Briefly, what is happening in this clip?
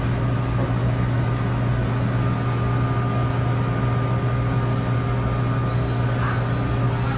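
A steady low mechanical hum.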